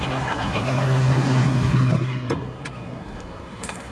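Van engine idling steadily, left running unattended; the hum grows louder over the first two seconds, then eases off. A sharp click comes near the end.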